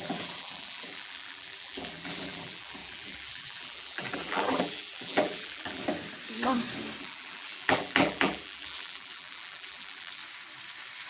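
Chicken fry masala sizzling in a metal kadai on a gas burner while a flat metal spatula stirs it, with a handful of short, sharp scrapes and knocks of the spatula against the pan between about four and a half and eight and a half seconds in.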